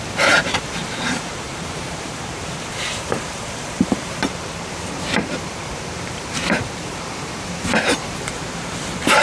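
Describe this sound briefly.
Large kitchen knife cutting peeled tomatoes on a wooden cutting board: irregular sharp knocks of the blade hitting the board, mixed with short slicing and scraping strokes.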